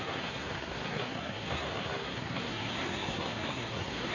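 Steady hiss from an aluminium pressure cooker on a lit gas burner, with the cooker up to pressure after its whistles.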